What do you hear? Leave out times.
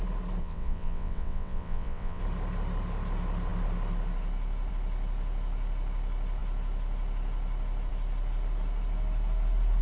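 Knocks and clatter inside a truck cab.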